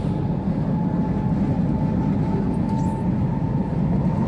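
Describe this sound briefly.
SMRT C151C metro train heard from inside the carriage while running: a steady rumble of wheels and running gear, with a thin whine that slowly rises in pitch and a few short knocks from the track.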